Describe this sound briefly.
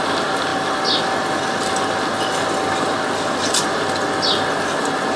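Soaked rice being added to a pot of water and stirred in.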